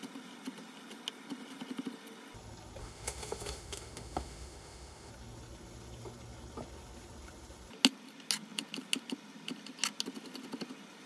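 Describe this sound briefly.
Kitchen knife chopping garlic on a plastic cutting board: sharp, irregular taps.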